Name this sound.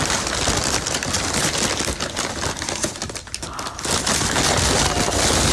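packing paper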